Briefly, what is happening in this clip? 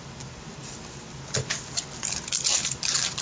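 Crinkling and rustling of a trading-card pack wrapper being handled.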